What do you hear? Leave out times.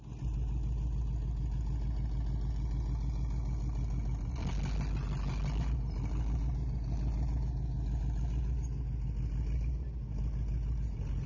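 Motor vehicle engine running steadily, a deep drone under rushing noise, with a few brief surges of louder rushing noise.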